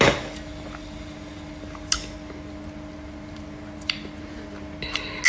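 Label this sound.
handling noise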